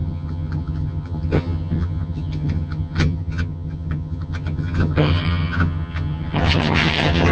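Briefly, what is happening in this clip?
Handling noise from a phone held against skin: scratchy rubbing and small clicks right on the microphone over a steady low vehicle rumble.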